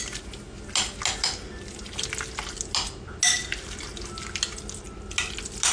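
A spoon stirring chopped hard-boiled eggs with mayonnaise and mustard in a glass bowl: soft stirring of the mix, with the spoon clinking against the bowl's side about seven times at irregular moments.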